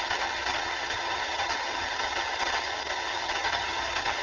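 Steady FM static hiss from an XHDATA D-808 portable radio's speaker as it is tuned up through the OIRT (UKV) band near 70–72 MHz: no stations on air, the band is empty.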